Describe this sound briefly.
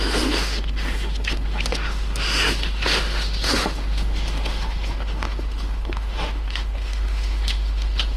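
Close-miked crackling and crunching of a whole roast chicken being torn apart by gloved hands, its skin and joints snapping and tearing.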